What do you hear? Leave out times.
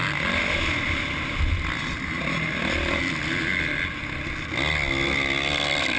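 Motocross dirt bike engine heard from on board the bike, revving up and down with the throttle, mixed with wind rush.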